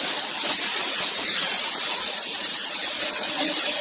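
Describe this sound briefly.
AKM1325-2 double-head CNC router's two spindles carving a wood panel together: a steady, high-pitched hiss of cutting with a faint steady whine.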